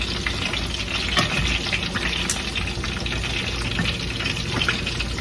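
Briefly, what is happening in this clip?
Food sizzling and crackling in a stainless steel frying pan, with metal tongs clicking against the pan as the food is turned.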